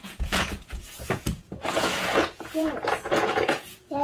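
Toy train cars clattering and knocking together as a hand rummages through a plastic storage bin of toys, a run of sharp rattles and knocks.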